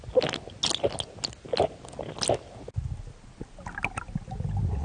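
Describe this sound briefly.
Underwater handling noise heard through an action camera's waterproof housing: irregular sharp clicks and knocks from the diver's hands and gear, with low rumbles in between.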